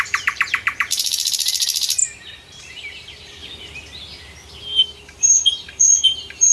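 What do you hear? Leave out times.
A songbird singing long, varied phrases of high chirps, whistles and rapid trills. Each phrase ends in a dense, buzzy rattle, and four phrases come with short pauses between them. A faint steady low hum lies underneath.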